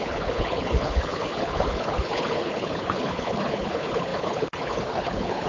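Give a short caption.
River water flowing, a steady rushing sound.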